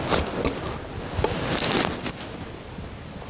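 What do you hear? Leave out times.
Light crackling and rustling in dry leaf litter, with scattered sharp clicks.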